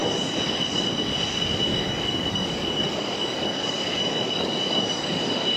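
JF-17 Thunder fighter's single RD-93 turbofan jet engine in flight: a steady jet roar with a high, even whine held over it.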